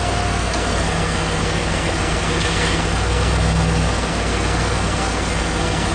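Ford F-250 pickup's engine idling steadily, a low hum that swells slightly about three and a half seconds in.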